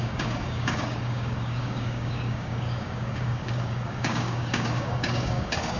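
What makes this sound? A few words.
vehicle engine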